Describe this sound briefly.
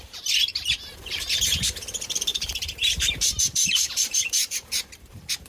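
A group of budgerigars chattering and chirping in quick, rapid-fire bursts with short pauses.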